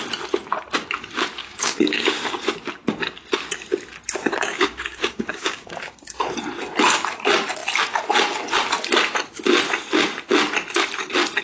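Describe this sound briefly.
Close-miked eating sounds: chewing and mouth noises in a dense run of quick, irregular clicks and smacks.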